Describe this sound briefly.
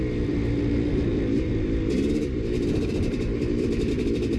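Maico 660 two-stroke single-cylinder dirt bike engine under load, its pitch climbing and dropping again and again as the rider accelerates and shifts through the gears, with wind rushing over the microphone.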